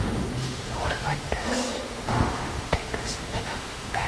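Hushed, whispered speech, with a couple of faint sharp clicks in the middle.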